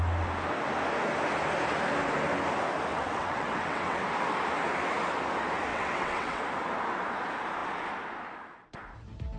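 CN-235 twin-turboprop transport aircraft's engines at high power: a steady, loud rushing noise that cuts off suddenly about nine seconds in.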